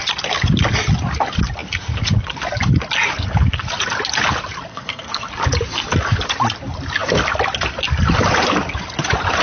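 Sea water lapping and splashing against a small wooden boat's hull, with scattered light knocks and clicks.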